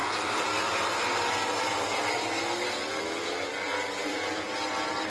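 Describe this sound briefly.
Several MotoGP bikes' engines racing through the corner, their overlapping pitches gliding up and down as the field passes.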